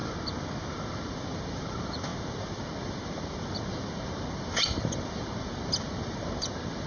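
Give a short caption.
Thin, high cheeps of five-day-old barn swallow nestlings over a faint hiss. A few faint peeps come first.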